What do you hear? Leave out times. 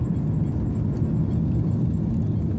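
Cabin sound of an Airbus A330-203's General Electric CF6-80E1 turbofans spooling up for takeoff.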